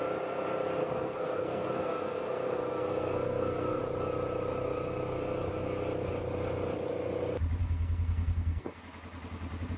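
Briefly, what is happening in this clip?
Polaris RZR side-by-side's engine running steadily while driving, with a steady whine.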